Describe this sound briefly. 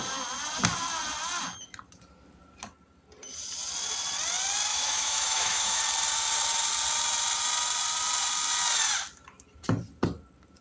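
Cordless drill-driver driving small screws into a PVC model casing: two runs of the motor.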